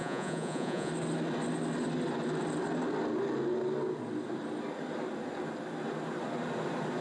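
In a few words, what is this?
bus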